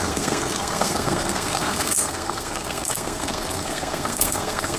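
Watery, oil-free pork curry simmering in a wok: a steady bubbling hiss, with a few brief sharp pops about two, three and four and a half seconds in.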